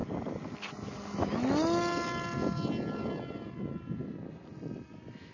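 FPV Glider 2600's motor and propeller spooling up for takeoff: a whine that rises in pitch about one and a half seconds in, then holds steady as the glider climbs away and fades near the end.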